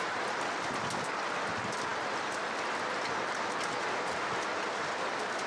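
Steady rain falling, a continuous even hiss with scattered crisp drop ticks.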